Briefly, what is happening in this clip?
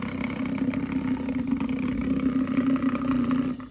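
Small battery-powered DC motor spinning a propeller cut from a plastic bottle, a steady whirring hum.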